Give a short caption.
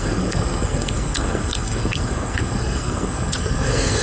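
A man eating raw vegetables: short crisp crunching clicks and mouth sounds while chewing, with several long breathy puffs of breath.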